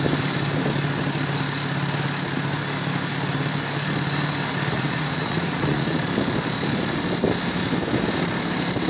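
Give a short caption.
Engine of the vehicle carrying the camera, running steadily while it drives along the road, with road and wind hiss.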